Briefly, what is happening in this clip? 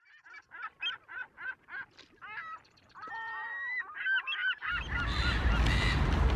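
Seagulls calling.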